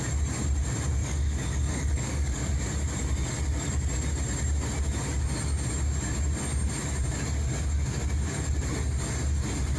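Motorboat engine running steadily under way, a loud deep drone with a slight pulse, over the rush of water from the churning wake.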